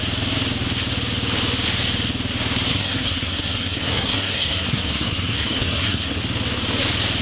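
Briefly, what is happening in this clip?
ATV engine running steadily while riding, with no big revs, and a few short knocks from the rough trail.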